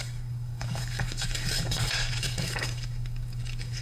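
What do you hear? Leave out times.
Pages of a small paper guidebook being leafed through and rustled, with scattered short page-turn clicks.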